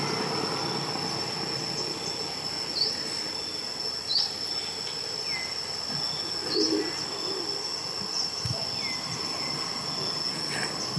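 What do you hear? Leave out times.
Steady high-pitched drone of insects.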